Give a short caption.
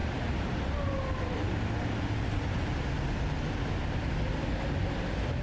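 New York City street traffic: a dense, steady wash of passing vehicles with a heavy low engine rumble underneath.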